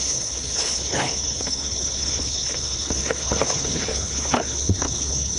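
Steady, high-pitched chorus of night insects, with scattered light knocks and rustles as a boa constrictor is lifted out of a plastic tub.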